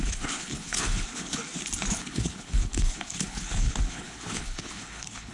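Footsteps tramping through forest undergrowth and dry fallen branches: irregular heavy footfalls with twigs cracking and brushwood rustling.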